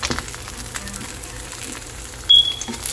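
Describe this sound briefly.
Butter-fried sandwich bread sizzling faintly in a nonstick pan.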